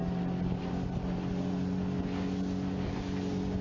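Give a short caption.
50 hp outboard motor running steadily at high revs, driving a small aluminium boat at speed, with water rushing past the hull.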